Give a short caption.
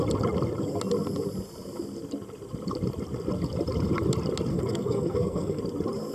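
Underwater bubbling and gurgling water, rising and falling in level in slow swells, with scattered faint clicks.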